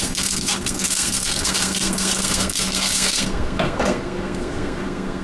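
Lemon pepper shaken from a shaker over a fish on aluminium foil: a fast dry rattle of granules for about three and a half seconds, then two sharp knocks close together.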